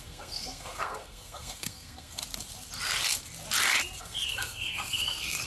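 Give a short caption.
Birds.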